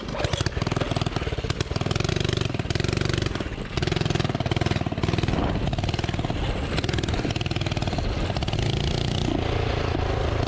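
Mini bike's small single-cylinder engine running under way, a rapid rattly firing, with the throttle opening and easing off a few times.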